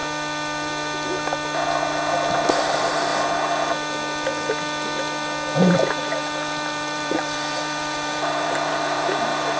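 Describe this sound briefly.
Steady electrical hum of a camcorder filming inside an underwater housing on a scuba dive, with the diver's regulator breaths hissing through a few times and some faint clicks.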